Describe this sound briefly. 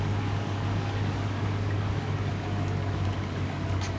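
Caterpillar D7R Series 2 crawler dozer's diesel engine running steadily as the machine pulls its multishank ripper through soil.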